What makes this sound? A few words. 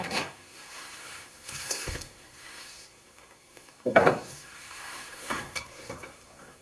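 household objects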